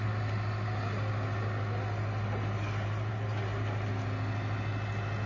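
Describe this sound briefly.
Diesel engine of a JCB tracked excavator running steadily under load as it digs and loads mud, a continuous low drone.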